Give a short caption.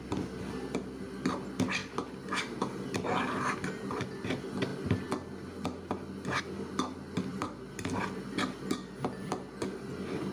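A spoon stirring ground peanuts into water in a bowl to dissolve them, knocking against the bowl in quick, irregular strokes.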